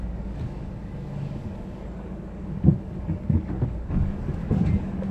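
Car running at crawling speed, heard from inside the cabin as a steady low hum, with a few dull thumps from about two and a half seconds in.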